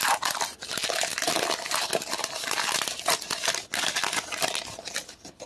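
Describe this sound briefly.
Crinkling and tearing of a Magic.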